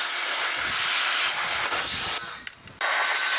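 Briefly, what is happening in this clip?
Pressure washer spraying water onto a car's wheel and tyre.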